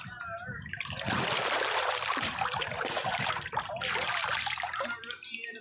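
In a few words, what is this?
water splash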